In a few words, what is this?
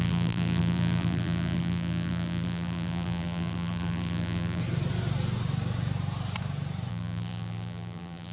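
vehicle engine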